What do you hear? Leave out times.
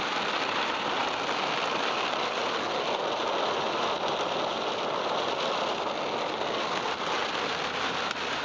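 Heavy rain pelting a car's roof and windshield, heard from inside the moving car: a steady, dense hiss.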